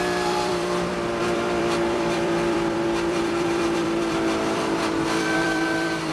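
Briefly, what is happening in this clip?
Porsche 911 GT3 Cup (991.2) race car's 4.0-litre flat-six engine, heard from the cockpit.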